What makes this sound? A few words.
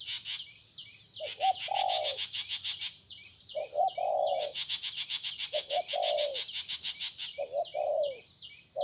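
dove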